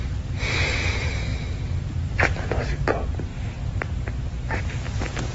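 A man kissing a small dog up close: a soft breathy sound about half a second in, then a string of short, light kissing smacks, over a low steady rumble.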